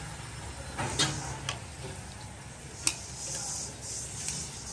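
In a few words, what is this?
cooking tongs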